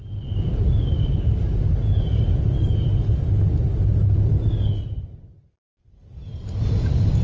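Woodland outdoor ambience with a steady low rumble and a bird giving short sliding chirps several times. The sound fades out about five seconds in and fades back in a second later.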